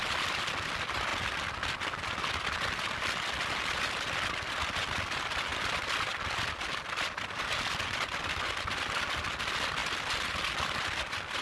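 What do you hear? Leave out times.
Wind rushing over the microphone of a motorcycle at highway speed: a steady loud hiss with constant crackling and low rumbling buffeting that masks the engine.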